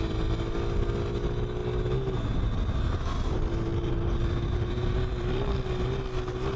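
Talaria R MX4 electric dirt bike motor whining at a nearly steady pitch under way, over a heavy low rumble. The whine drops out for about a second near the middle, then comes back with a slight waver.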